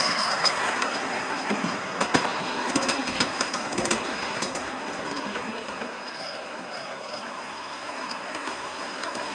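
Bachmann OO gauge Class 150/2 model diesel multiple unit running along the layout track: a steady whirr of its motor and wheels with a few clicks, growing fainter through the middle and a little louder near the end.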